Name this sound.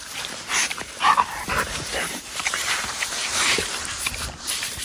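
dog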